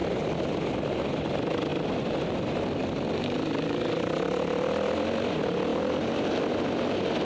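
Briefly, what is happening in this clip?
Enduro motorcycle engine running under way on a dirt track, heard close from the bike itself.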